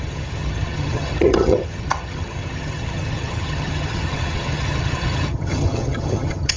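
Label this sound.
clock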